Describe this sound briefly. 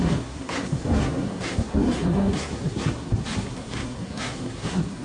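Thunderstorm: rain hissing.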